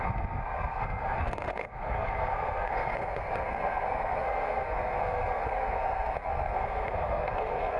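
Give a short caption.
Steady loud rush of wind and tyre noise from a bicycle rolling along asphalt, picked up by a handlebar-mounted GoPro Hero 3, with scattered brief clicks and knocks.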